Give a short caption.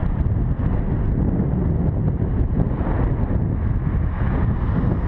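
Wind rushing over the microphone of a bicycle-mounted camera while riding downhill, a steady loud rumble.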